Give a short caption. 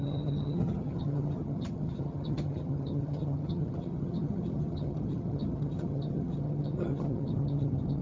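Cabin noise of a Gunung Harta tri-axle (tronton) coach under way.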